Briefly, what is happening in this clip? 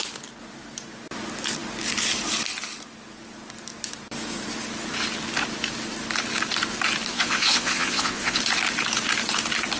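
Handling and crinkling of a plastic candy-powder packet, snipped open with scissors, and a plastic stirrer clicking and scraping in a glass bowl as the shake powder is mixed into the liquid to whip up foam. The clicking comes in two long busy stretches with a quieter pause between them, over a low steady hum.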